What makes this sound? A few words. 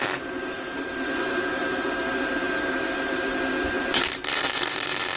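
MIG welder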